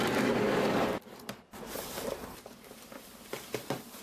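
Plastic shrink-wrap being slit with a knife and peeled off a cardboard box, crinkling and tearing. It is loudest in about the first second, then goes on as softer crinkles with a few small clicks.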